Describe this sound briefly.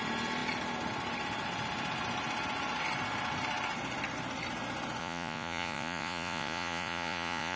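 Hanta F1740C mini asphalt finisher's engine running steadily while working, with the dump truck feeding its hopper alongside.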